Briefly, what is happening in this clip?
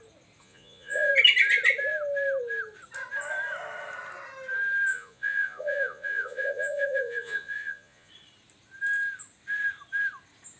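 A caged Barbary dove (puter) cooing, low two-part rising-and-falling coos again and again. A smaller caged bird sings over it with rapid runs of high chirps and a few drawn-out whistles.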